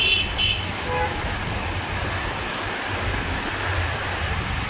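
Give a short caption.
Heavy rain falling steadily on a shack's tarpaulin and plastic sheeting, a constant even hiss.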